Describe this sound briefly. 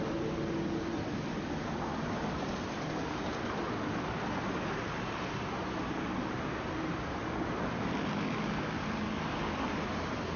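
Continuous traffic noise from a busy city road, with motor vehicles running past.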